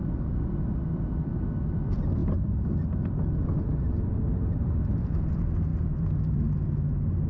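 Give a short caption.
Steady roar of a Boeing 737 MAX 8 cabin on final approach: airflow and CFM LEAP-1B engines.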